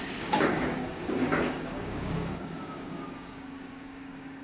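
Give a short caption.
Pneumatic flat-bed screen printing machine working through its print cycle.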